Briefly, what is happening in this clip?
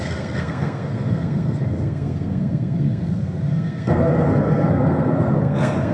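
A thud.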